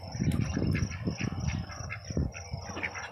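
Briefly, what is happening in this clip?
Domestic ducks quacking in short, repeated calls, with several dull low rumbles in between.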